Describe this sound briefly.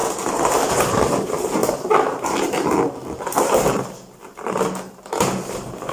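Inflated latex balloons rubbing and squeaking against each other and against the hands as they are twisted and tied together, in irregular spells.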